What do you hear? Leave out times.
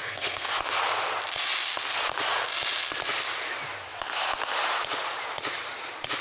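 Fireworks going off: shells bursting amid dense crackling.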